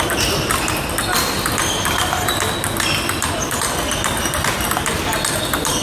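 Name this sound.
table tennis ball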